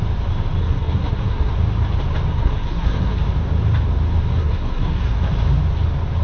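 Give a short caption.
A catamaran's diesel engines running steadily at low revs, a constant low rumble, while the boat is manoeuvred into a fuel dock.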